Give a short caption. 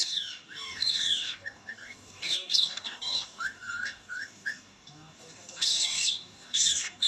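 Indian ringneck parakeet squawking and chattering in repeated bouts of short, high calls that sweep up and down in pitch, with brief pauses between bouts.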